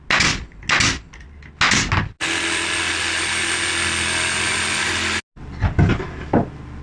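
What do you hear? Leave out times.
A few sharp wooden knocks as plywood panels are handled and fitted together.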